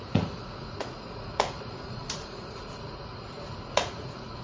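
A few sharp plastic clicks at irregular intervals from the cap of a small plastic curry powder container as it is worked at by hand; the cap is hard to open.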